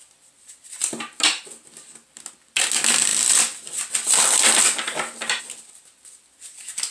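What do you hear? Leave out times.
A large deck of cards handled and shuffled by hand. A few light taps and flicks come first.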